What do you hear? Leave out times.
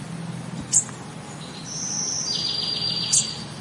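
Birds chirping and calling over a low steady hum.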